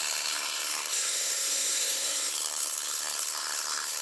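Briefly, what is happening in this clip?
Electric arc welding.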